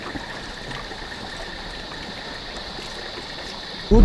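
The sound drops out suddenly to a faint, steady hiss with a couple of faint steady high tones; no distinct event is heard.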